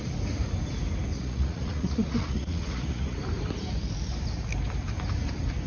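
A young macaque's brief, soft call about two seconds in, over a low, steady rumble, with a few faint clicks later on.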